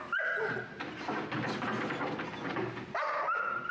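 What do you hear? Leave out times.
Young working-dog puppy barking repeatedly under agitation from a handler's hand while tethered on a training table. The barks are high-pitched and whiny.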